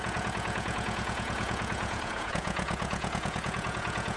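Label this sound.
small engine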